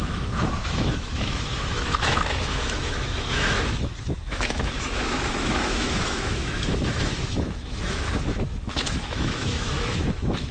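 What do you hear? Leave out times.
Wind buffeting an action camera's microphone as a mountain bike descends a dirt trail at speed, with tyres on loose dirt and frequent irregular knocks and rattles from the bike over bumps.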